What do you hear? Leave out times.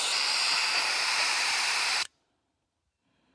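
Air hissing steadily out of two 4WD tyres through a MaxTrax Indeflate dual-tyre deflator as the tyres are let down.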